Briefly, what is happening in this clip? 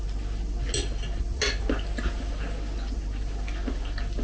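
A table knife clinking against a ceramic plate.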